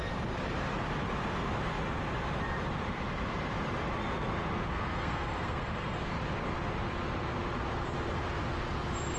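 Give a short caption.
City street traffic heard from a riding motor scooter: a steady mix of motorbike and car engines with road noise.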